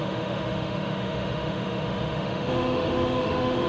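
Electric power tool running steadily on a small steel gusset plate held in a vise. It makes a hum with several steady tones that shifts in pitch and gets a little louder about two and a half seconds in.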